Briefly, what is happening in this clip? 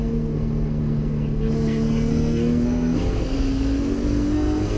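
GM LFX 3.6-litre V6 in a swapped Mazda MX-5, heard from inside the cabin while driven hard on track: loud, its pitch climbing and falling as it is worked through the gears and corners.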